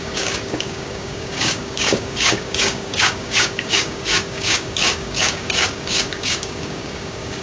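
Handheld vegetable peeler scraping down a zucchini, shaving off thin slices in quick strokes about three a second. A pause, then a few more strokes near the end.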